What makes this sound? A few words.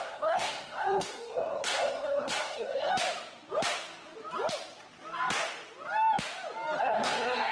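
whip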